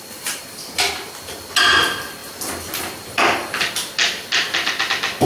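A series of sharp clicks and clatters of hard objects, loudest about one and a half seconds in, then a quick run of ticks and a short lower-pitched knock near the end.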